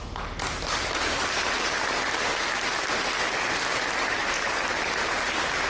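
Audience applauding, the clapping building up over the first second.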